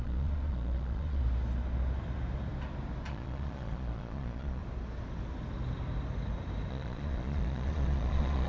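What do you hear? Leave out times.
Heavy diesel trucks driving past with a steady low engine drone.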